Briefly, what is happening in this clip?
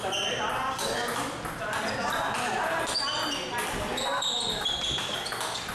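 Table tennis rally.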